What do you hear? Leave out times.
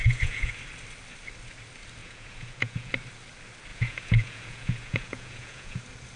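Mountain bike riding down a leaf-covered dirt forest trail: the bike rattles, with frequent sharp knocks as it hits bumps, over a continuous rushing noise.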